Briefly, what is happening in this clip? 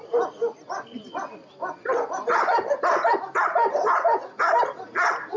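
German shepherd dogs barking repeatedly.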